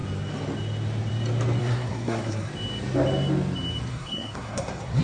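Truck engine running steadily with a backup alarm beeping about twice a second, the beeping stopping about four and a half seconds in.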